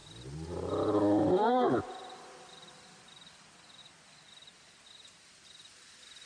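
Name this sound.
creature roar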